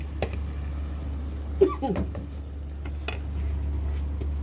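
Soaked split moong dal tipped from a plastic bowl into a pan of hot oil and masala, with a low sizzle under a few sharp knocks and scrapes of the bowl and spoon against the pan, the loudest about one and a half seconds in.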